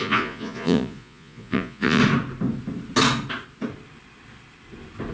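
A series of sharp knocks and clatters, like things being handled or a cupboard door being worked. The loudest come about two and three seconds in.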